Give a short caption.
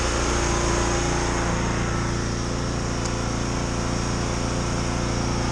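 Pressure washer running steadily at a constant pitch, driving water through a homemade steel conduit water-jet soil probe, with the hiss of water spraying from the pipe's top fitting.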